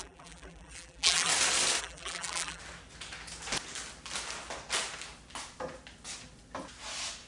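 Kitchen handling sounds: a loud, brief rush about a second in, then scattered knocks and clicks as a refrigerator door is opened and closed and a plastic gallon jug is handled, over a low steady hum.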